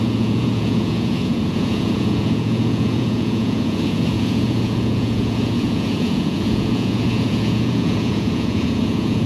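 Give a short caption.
SeaStreak high-speed ferry running at speed: a steady low drone from its engines and waterjet drives over the even rush of the churning wake water.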